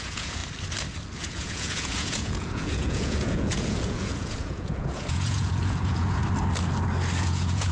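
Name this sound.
vehicle engine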